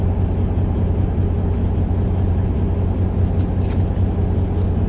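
Steady low drone of a semi truck's idling engine, heard from inside the sleeper cab. Two faint ticks a little before 4 s come from trading cards being handled.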